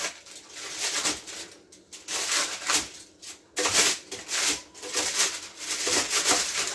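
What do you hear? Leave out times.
Aluminium foil crinkling and metal kitchen tongs clicking and scraping against it, on and off, as baked potato wedges that have stuck to the foil are pried loose.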